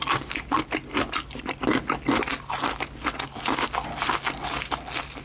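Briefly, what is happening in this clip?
Crunchy chewing of cubed radish kimchi (kkakdugi) picked up by a clip-on mic.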